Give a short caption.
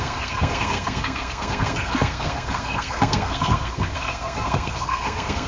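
Water draining out of a loosened whole-house water filter canister into a bucket, with a few knocks as the housing is handled.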